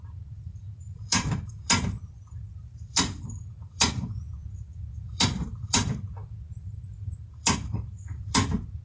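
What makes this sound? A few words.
click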